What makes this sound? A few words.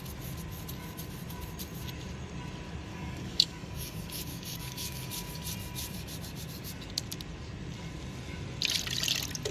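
toothbrush scrubbing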